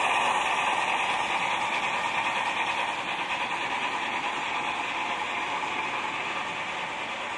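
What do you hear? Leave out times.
HO-scale model of a South African Railways GMAM Garratt fitted with a Loksound 5 sound decoder running with its train, the steam-locomotive sound from its onboard speakers fading steadily as the train rolls past and away.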